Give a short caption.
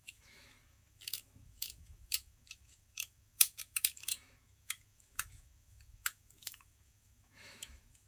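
Small hard-plastic miniature parts handled and pressed together by hand: scattered sharp little clicks and light scraping.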